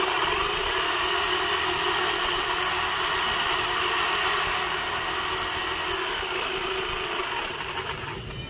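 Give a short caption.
DeWalt jigsaw cutting galvanised perforated steel cable tray in two long steady runs.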